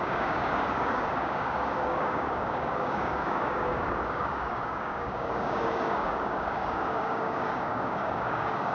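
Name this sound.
traffic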